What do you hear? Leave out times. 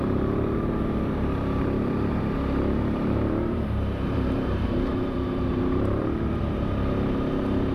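ATV engine running while riding a gravel trail, its pitch rising and falling repeatedly with the throttle, over a steady low rumble.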